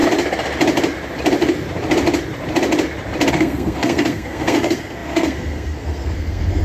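Bilevel passenger coaches passing at speed, their wheels clicking over rail joints in a steady clickety-clack, about one group of clicks every two-thirds of a second. The clicking stops about five and a half seconds in as the last car clears, and a low rumble remains.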